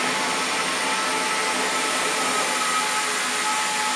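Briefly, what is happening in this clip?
CNC router spindle running steadily while routing a board, a high whine over a steady hiss.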